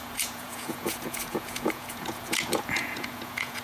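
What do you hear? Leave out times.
Scattered light clicks and taps from handling a plastic two-pole circuit breaker and a screwdriver.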